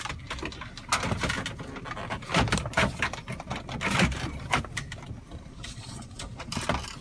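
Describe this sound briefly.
Plastic dash bezel of a 2007–2013 Chevrolet/GMC truck being pressed into place around the radio: irregular clicks, knocks and rustles of plastic trim, with a few sharp snaps as its clips seat.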